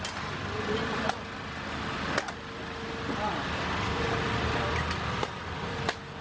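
Metal ladle and spatula clinking and scraping against a large wok as fried noodles and rice are stirred. About seven sharp clinks, over a steady rushing noise.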